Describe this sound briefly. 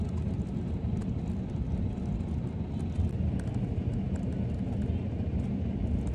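Steady low rumble of distant city traffic, with faint clicking of laptop keys being typed on.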